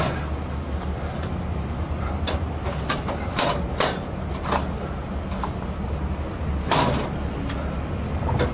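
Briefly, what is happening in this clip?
A 3 ft steel pry bar levering and knocking against the lock stile of an Xpanda steel expanding security gate, trying to force it open: irregular metallic clanks and knocks.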